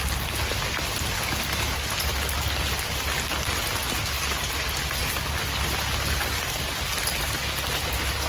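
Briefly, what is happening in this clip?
Steady rain: a continuous hiss of falling rain with individual drops ticking now and then, over a low steady rumble.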